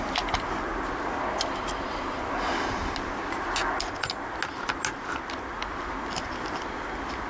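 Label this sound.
padlock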